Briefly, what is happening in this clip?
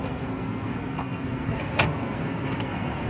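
Steady low engine hum heard from inside a truck cab on a ferry's vehicle deck.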